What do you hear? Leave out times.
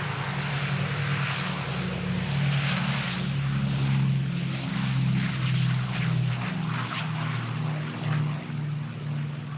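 Douglas DC-6B's four Pratt & Whitney R-2800 radial piston engines and propellers running at power, a loud steady drone.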